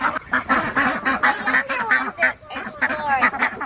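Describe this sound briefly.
Several ducks quacking, a busy run of short, overlapping quacks.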